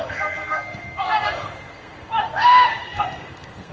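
Voices shouting and calling out on a football pitch, in three bursts; the loudest is a long, drawn-out call about two and a half seconds in.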